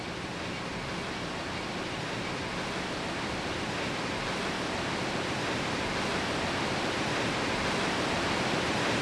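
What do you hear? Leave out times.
Barnafoss waterfall.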